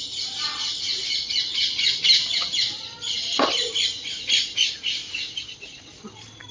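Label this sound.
birds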